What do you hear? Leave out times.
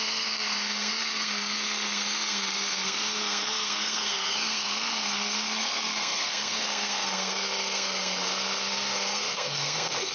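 Case IH stock-class pulling tractor's turbocharged diesel running flat out under load, with a steady high turbo whine over the engine.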